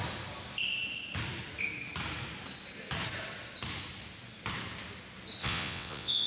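A basketball being dribbled on a gym court, a bounce about every second, with short high-pitched squeaks of sneakers on the floor.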